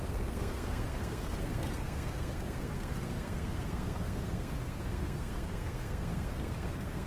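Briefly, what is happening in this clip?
Recorded heavy rain, a steady loud hiss with a deep rumble underneath and faint scattered drop ticks, serving as the audible cover layer of a subliminal affirmation track.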